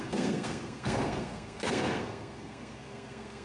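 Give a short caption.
Soft-kit padded swords striking foam shields and padding in a sparring bout: about ten dull thuds at uneven intervals, some in quick pairs, each echoing in a large hall.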